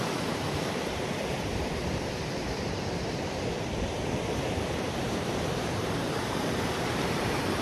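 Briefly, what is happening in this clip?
Fast mountain river rushing over boulders in rapids, a steady, dense sound of whitewater.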